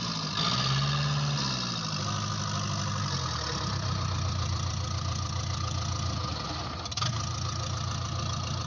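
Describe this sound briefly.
Caterpillar D3C bulldozer's diesel engine running just after being started, its injector pipes freshly refitted.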